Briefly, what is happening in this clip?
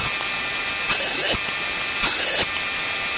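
Table saw running and ripping narrow wood strips, a steady motor whine with repeated louder swells as pieces are fed through.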